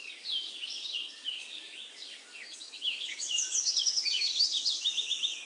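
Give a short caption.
Birdsong.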